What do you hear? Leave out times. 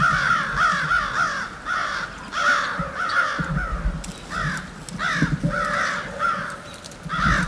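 Several crows cawing over and over, their calls overlapping, stirred up by a rabbit distress call. A few faint low knocks come in between.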